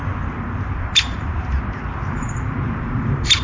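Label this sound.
woodpecker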